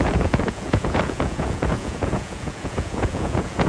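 Strong wind buffeting the microphone aboard a boat on rough, choppy water, with the water splashing and slapping in many short bursts.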